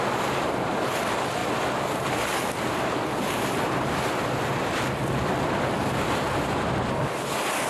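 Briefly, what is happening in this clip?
Cruise ship lifeboat under way: its engine running with a steady low hum beneath loud rushing and splashing water along the hull, and wind buffeting the microphone.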